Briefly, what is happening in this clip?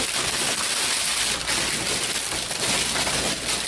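Clear plastic wrapping bag around a printer crinkling and rustling as hands pull and smooth it open.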